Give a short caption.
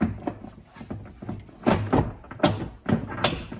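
Irregular knocks, thumps and rattles of a carpet-covered liftgate trim cover being handled, fitted against the open tailgate and lined up with its clips.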